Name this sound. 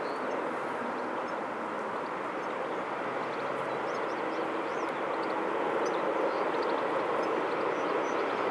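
jet engine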